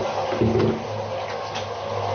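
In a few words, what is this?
running water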